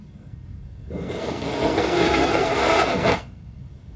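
3D-printed silk PLA nested screw parts scraping against each other as the outer sleeve is drawn up off the threaded core. A steady rasping scrape starts about a second in, lasts a little over two seconds and stops abruptly.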